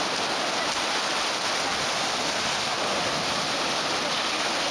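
Small ocean waves breaking close to shore, with foam washing up the beach: a steady rush of surf.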